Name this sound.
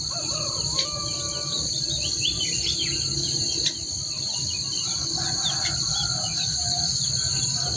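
bulbul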